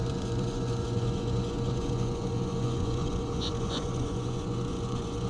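Geothermal heat pump running with its access panel open: a steady compressor hum, with two brief high ticks about three seconds in. The unit is working normally.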